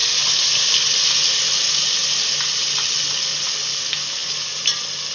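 Wet spice paste (dry masalas soaked in water) hissing and sizzling in hot oil in an aluminium pot, the water boiling off. The sizzle slowly dies down, with one sharp click about five seconds in.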